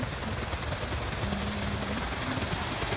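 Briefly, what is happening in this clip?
Fountain water spilling over tiled weirs into a pool.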